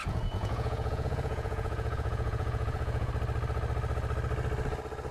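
Kawasaki Z650's parallel-twin engine catching on the starter right at the start and settling into a steady idle, started off a portable jump starter because its battery is flat.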